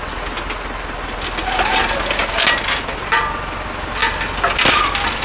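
Metal clanks and clicks from a tractor's three-point hitch linkage being worked by hand, a few sharp knocks with brief metallic ringing, the loudest about five seconds in.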